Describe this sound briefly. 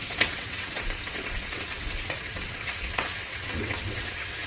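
Thick-cut bacon frying in a skillet: a steady hiss of sizzling fat with irregular pops and crackles.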